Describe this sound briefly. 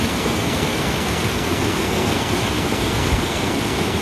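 Rocky mountain creek rushing over boulders.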